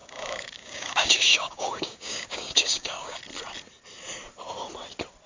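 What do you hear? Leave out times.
A man whispering excitedly and breathing hard right at the microphone, the words too low to make out.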